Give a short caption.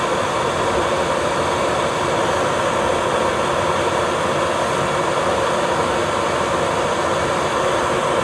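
Electric nail drill (e-file) running steadily, its thin pointed bit working along the cuticle line of a natural nail to lift the cuticle. A steady whir with a few fixed tones that holds at an even level throughout.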